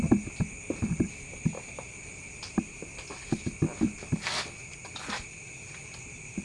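Crickets trilling steadily, with irregular soft footfalls and knocks on a concrete floor and a brief scrape about four and a half seconds in.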